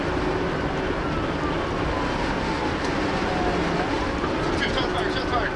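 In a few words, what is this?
police siren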